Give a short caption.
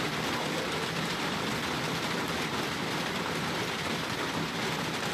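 Steady rain of a thunderstorm.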